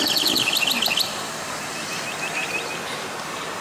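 A bird chirping: a quick trill of about ten high chirps lasting about a second, then a fainter, shorter run of chirps about two seconds in.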